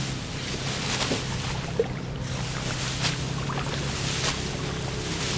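A steady low engine hum, with a soft swish about once every second or so.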